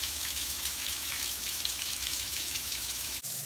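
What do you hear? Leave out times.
Heavy rain pouring onto standing water and wet pavement: a dense, steady hiss of countless drops splashing.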